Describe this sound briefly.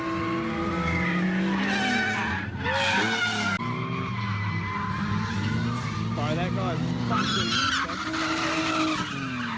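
Drift cars' engines revving up and down repeatedly as they slide through the corners, with tyres squealing and skidding on the tarmac.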